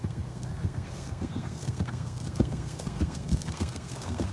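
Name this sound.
horse hooves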